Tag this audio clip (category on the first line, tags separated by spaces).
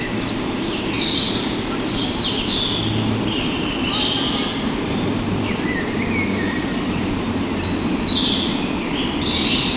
Soundscapes > Nature
Dendrophone artistic-intervention natural-soundscape phenological-recording data-to-sound modified-soundscape soundscape field-recording alice-holt-forest weather-data nature sound-installation raspberry-pi